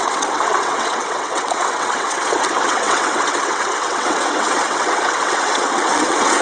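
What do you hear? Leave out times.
A steady rushing, stream-like noise that slowly swells and eases, with faint crackles running through it.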